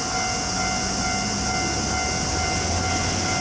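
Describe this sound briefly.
Railway level-crossing alarm ringing steadily as an electric train pulls away from a station and approaches.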